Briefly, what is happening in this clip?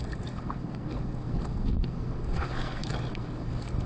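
Water trickling and splashing, with scattered small clicks and knocks, as shrimp are scooped and sorted with a hand sieve in shallow water.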